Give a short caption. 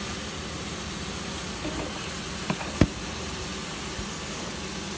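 Ground beef sizzling as it browns in a frying pan, a steady hiss broken by a few sharp clinks.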